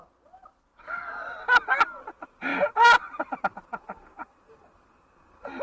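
A person's voice in short broken phrases, with no clear words.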